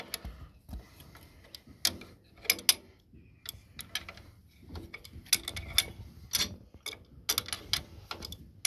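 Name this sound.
wrench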